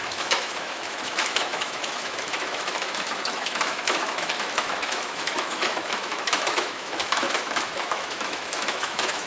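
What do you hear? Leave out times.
Steady rain falling, a dense crackling patter with scattered sharp clicks on top.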